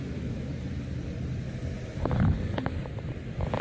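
Steady low drone of the electric blower fan that keeps the inflatable bouncy castle up. About two seconds in come a few louder thumps, and near the end a quick run of clicks and rustles from the inflatable's vinyl being handled or stepped on.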